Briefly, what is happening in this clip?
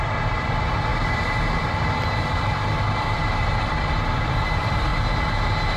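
Case IH 8230 combine harvester running while it harvests soybeans and unloads through its auger into a grain cart: a steady engine rumble under a constant high whine of several steady tones.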